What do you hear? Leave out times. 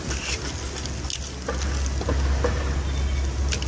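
Metal parts of a bike rack being unpacked and handled: scattered light clicks and knocks.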